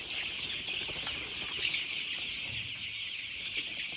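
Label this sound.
chicks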